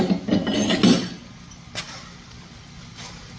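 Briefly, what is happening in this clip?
Metal parts clattering as they are handled and set down on a workbench.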